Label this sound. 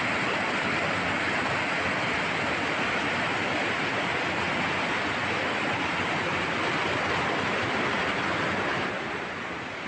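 river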